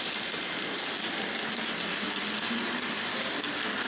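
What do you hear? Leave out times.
N scale model train running past on the layout's track.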